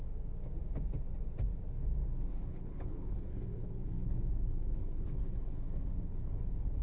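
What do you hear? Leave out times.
Cabin sound of a 2012 Kia Picanto 1.0 automatic being driven: the small three-cylinder engine's steady low hum under a constant rumble.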